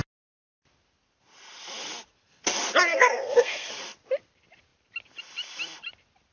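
A pet animal calling: a breathy sound, then a loud call with a wavering pitch about three seconds in, followed by a few short, fainter sounds.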